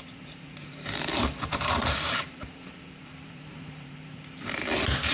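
Paring knife slicing through an onion held on the steel tines of an onion holder, against a wooden cutting board: soft scraping cuts, then a couple of sharp knocks near the end.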